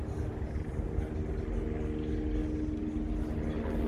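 Engine drone: a steady low rumble with a humming tone that grows stronger toward the end.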